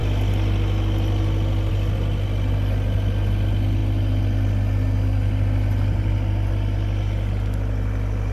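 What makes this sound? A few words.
skid steer engine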